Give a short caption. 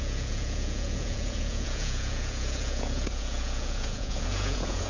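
BMW R1250GS Adventure's boxer-twin engine running as the bike is ridden along, a steady low rumble, with wind rushing over the on-bike microphone and swelling in gusts several times.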